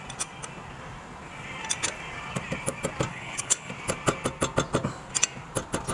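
A run of light metallic clicks, about four a second, starting about two seconds in, as a wrench works a fitting on a brake caliper.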